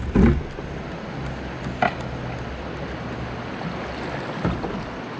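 Kayak paddling on a moving river: a wooden double-bladed paddle dipping and pulling through the water over the steady rush of the current, with a few short splashes or knocks near the start, about one and a half seconds in and near the end. Wind rumbles on the microphone at the start.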